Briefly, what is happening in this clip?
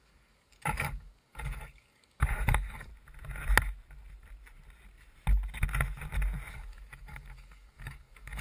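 Handling noise on a helmet-mounted camera.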